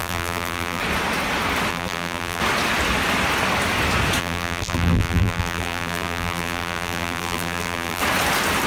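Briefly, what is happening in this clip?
Steady rain from a thunderstorm falling onto surfaces, as an even hiss.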